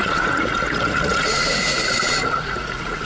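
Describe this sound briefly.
Scuba diver breathing underwater through a regulator.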